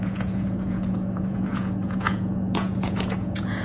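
A few coins clinking one at a time as they are set down on a hard tabletop, a handful of separate light clicks, the sharpest near the end. The coins come out of a clear plastic zipper pouch, which crinkles faintly as it is handled.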